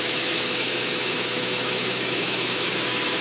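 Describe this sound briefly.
Blastrac vacuum blasting machine running continuously: a loud, steady rushing hiss over a constant motor whine.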